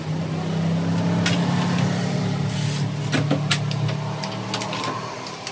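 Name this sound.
motor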